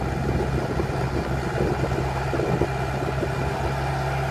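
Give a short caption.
Small crawler bulldozer's diesel engine running steadily as it pushes a pile of soil with its blade.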